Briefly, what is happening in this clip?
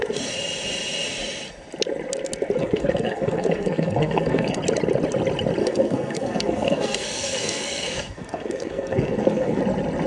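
Scuba diver breathing through a regulator underwater.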